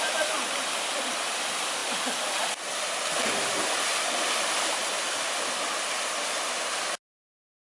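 Small waterfall pouring off a boulder into a pool: a steady, dense rushing of falling water, with a brief dip about three seconds in. It cuts off suddenly near the end.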